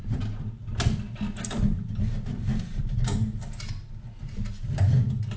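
A motherboard being worked into a steel PC case: repeated clicks, knocks and scrapes of the board and its coolers against the case and the I/O shield as it is pushed into place, with the loudest knock near the end.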